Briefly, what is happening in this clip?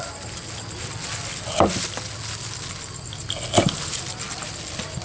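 Cleaver chopping on a thick wooden chopping block: scattered single chops.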